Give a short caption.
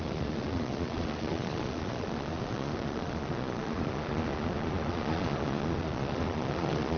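Ocean surf: waves breaking and washing in the shallows, a steady, even rush of water noise.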